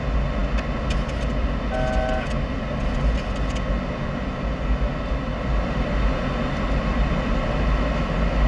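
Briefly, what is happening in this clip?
Steady cockpit noise of a Boeing 737-800 in descent.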